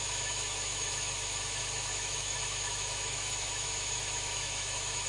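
FujiMAC RII80 linear air pump running steadily with an even hum.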